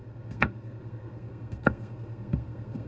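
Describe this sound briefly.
Chef's knife slicing button mushrooms on a plastic cutting board.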